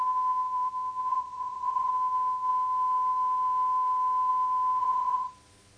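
Steady 1 kHz sine test tone that dips in level a few times between about one and two seconds in. It cuts off suddenly about half a second before the end, leaving faint hiss.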